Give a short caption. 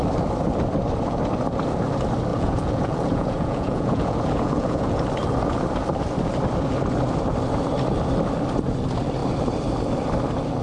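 Steady rumble of a dog-drawn four-wheeled training cart's knobby tyres rolling over a dirt trail, with wind buffeting the handlebar-mounted microphone.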